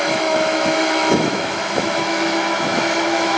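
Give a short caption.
Komatsu PC160 excavator's diesel engine running steadily while the bucket digs.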